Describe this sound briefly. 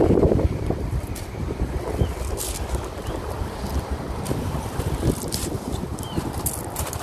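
Footsteps crunching on a shingle beach at irregular intervals, with wind buffeting the microphone.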